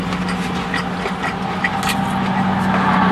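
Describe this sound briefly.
Chewing a breaded fried chicken tender with the mouth closed: faint, scattered soft crunches over the steady low hum inside a car.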